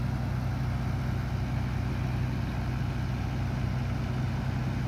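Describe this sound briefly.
Engine of a sand-dredging pump running steadily at a constant speed, a deep even drone.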